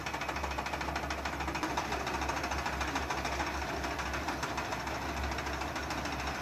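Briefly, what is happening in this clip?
Small electric wool-spinning machines running steadily: a continuous motor hum with a fast, even rattle as the spindles turn and twist raw wool into yarn.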